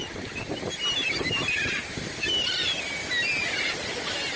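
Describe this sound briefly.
A flock of gulls calling as they squabble over scraps of food.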